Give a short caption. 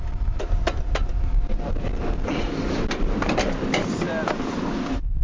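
Strong wind buffeting the microphone as a low rumble, with knocks from handling the camera.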